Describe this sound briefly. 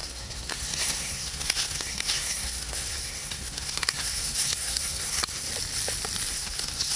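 Bacon sizzling and frying in a small titanium frying pan over a wood fire in a titanium gasifier stove, with the burning wood crackling in sharp little pops.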